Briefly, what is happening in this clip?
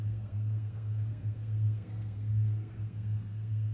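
A steady low rumble that runs unbroken and hardly changes, with a few faint clicks over it.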